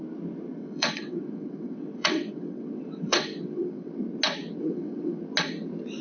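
Hand hammer striking an eighth-inch fuller held on hot steel, texturing the beard and sideburns of a forged bear head: five sharp metallic blows about a second apart, each with a brief high ring.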